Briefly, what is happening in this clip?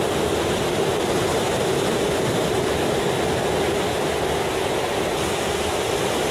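Surf breaking and washing onto a sandy beach.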